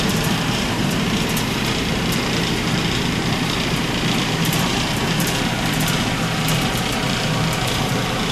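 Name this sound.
machine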